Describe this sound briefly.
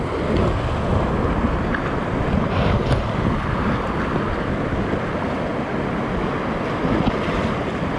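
Whitewater rapids rushing loudly and steadily around a kayak, with frequent splashes of waves breaking over the bow and wind buffeting the microphone.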